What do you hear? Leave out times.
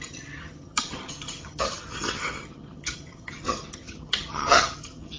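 Close eating sounds: sipping kimchi dumpling rice cake soup from a spoon and chewing.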